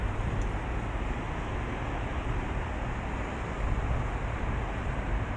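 Steady city background noise: distant road traffic with wind buffeting the microphone, a low uneven rumble under an even hiss.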